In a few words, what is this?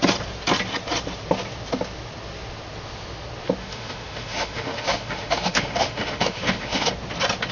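hand plane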